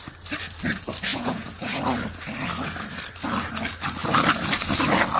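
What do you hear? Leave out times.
Yorkshire terriers playing rough, making dog noises throughout, with scuffling and knocking mixed in.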